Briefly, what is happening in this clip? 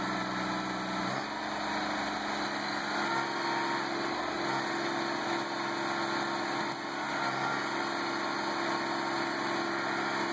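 Kubota B7510 compact tractor's three-cylinder diesel engine running under load as the front loader digs out a bush.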